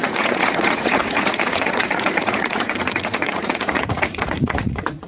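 Crowd applauding, dense clapping that thins out and dies away about five seconds in.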